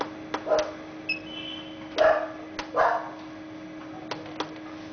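ST-10 button wrapping and knotting machine in motor test mode: a steady hum under irregular clicking as the forward-backward and wrapping motors move front and back. A short beep comes about a second in, and there are a few louder short sounds.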